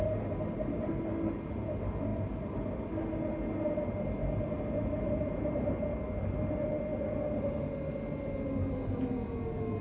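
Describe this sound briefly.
Tram running on rails.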